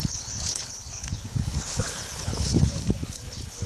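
Wind buffeting a hand-held microphone outdoors: an uneven low rumble with rustling over it.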